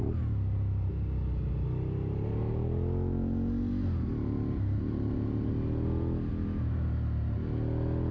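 Aprilia Tuono V2's 1077 cc V-twin engine pulling hard on the road, heard from the bike itself. Its pitch climbs and drops back several times as the rider works the throttle and gears through the bends, over a steady rush of wind noise.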